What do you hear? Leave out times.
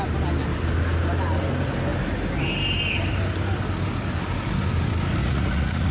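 Street traffic: motor vehicle engines running and passing as a constant low rumble, with people's voices in the background.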